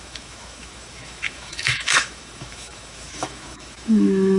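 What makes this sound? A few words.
humming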